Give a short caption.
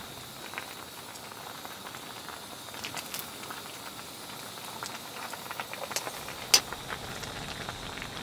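Pot of spicy fish roe soup bubbling at a steady boil on a portable gas stove, with small crackles and pops.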